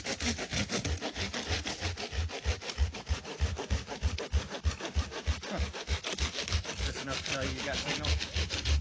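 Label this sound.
hand saw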